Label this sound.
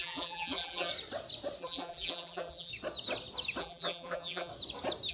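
chicks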